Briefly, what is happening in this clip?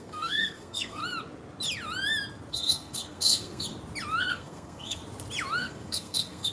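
Baby macaque giving many short, rising calls again and again.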